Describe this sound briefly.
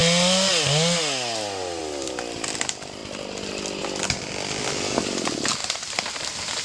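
Two-stroke chainsaw revving up and down several times.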